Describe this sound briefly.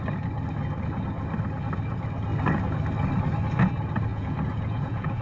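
Steady low rumble aboard a boat on open water.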